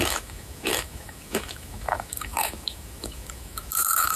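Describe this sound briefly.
Tanghulu being chewed: the hard sugar shell cracks and crunches between the teeth in a steady run of sharp crunches.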